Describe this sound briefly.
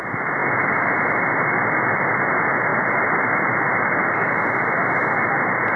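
Shortwave receiver tuned to the 5616 kHz North Atlantic aeronautical frequency, giving steady static hiss.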